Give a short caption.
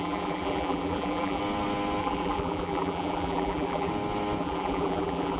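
Small motorcycle engine running steadily at cruising speed on the road, with wind rush.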